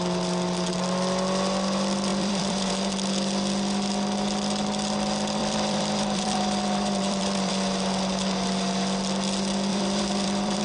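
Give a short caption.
Motorcycle engine running at steady cruising revs, with wind rushing past the microphone.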